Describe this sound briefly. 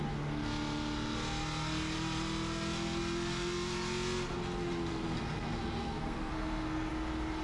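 Holden VY Commodore race car's engine under hard acceleration, heard from inside the cabin.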